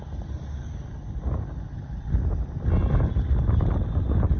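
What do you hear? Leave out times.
Wind buffeting the microphone in gusts over the rumble of road traffic, recorded from a moving vehicle.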